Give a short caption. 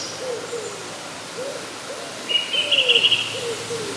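Woodland birds singing.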